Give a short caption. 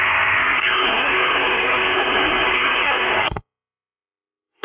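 Dial-up modem handshake sounds.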